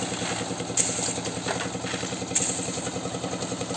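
Engine-driven concrete mixer running steadily with a fast, even engine beat, its rotating drum giving a brief clatter about every second and a half as it churns the roof-slab concrete.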